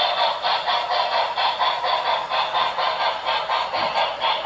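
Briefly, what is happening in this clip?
HO-scale model train running on its track: a steady rolling rattle of wheels and small motor, pulsing in a fast, even stream of clicks.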